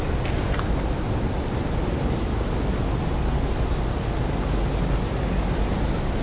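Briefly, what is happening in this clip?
Steady, even hiss of a wet city street after rain.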